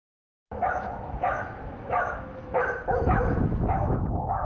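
Dog barking in a quick series of short barks, starting about half a second in and coming roughly every two-thirds of a second.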